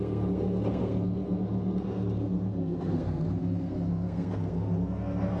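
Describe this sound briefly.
Offshore performance powerboat's engines running with a steady deep drone.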